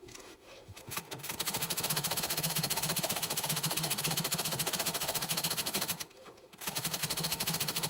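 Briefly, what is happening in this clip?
Antique treadle sewing machine doing free-motion embroidery.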